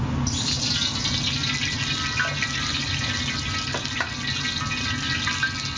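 Steady rushing roar of a commercial gas wok burner running under an oiled carbon-steel wok.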